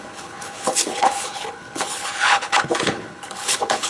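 Sheets of 6x6 patterned paper being shuffled and slid over one another on a desk: soft rustling and rubbing with a few light taps.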